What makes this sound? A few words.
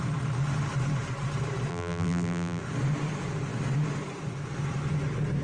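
car engine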